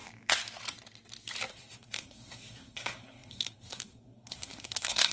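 Foil wrapper of a Pokémon trading card booster pack crinkling as it is handled, along with cards being shuffled. There is a sharp snap about half a second in, and the crinkling grows denser near the end.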